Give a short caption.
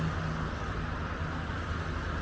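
Steady low rumble of distant road traffic, with engine tones rising and fading as vehicles pass.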